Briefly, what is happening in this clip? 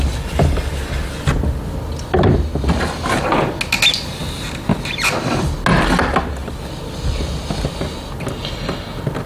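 Knife blade scraping and rubbing on a wet 3000-grit Naniwa Superstone waterstone in irregular strokes.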